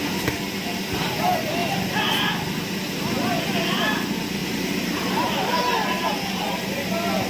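Steady machine hum from a mechanical bull ride's equipment as the bull turns with a rider on it, with people's voices calling out and talking over it.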